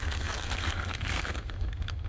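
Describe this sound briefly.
Rustling and crinkling of plastic wrapping as items are handled and turned over, in irregular strokes, over a steady low hum.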